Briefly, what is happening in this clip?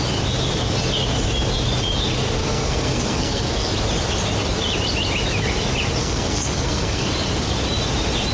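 Songbirds singing faintly over a low, steady background noise. Scattered warbling phrases come first.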